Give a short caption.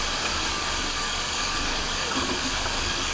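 FlowRider sheet-wave machine running: a steady rush of pumped water sheeting up the padded riding surface, over a low rumble.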